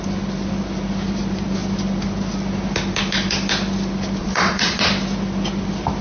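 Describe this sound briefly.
Hands dusting flour over rolled thin pork slices in an enamel tray. Soft pats and rustling are broken by several bunches of sharp little clicks where fingers and meat touch the tray, over a steady low hum.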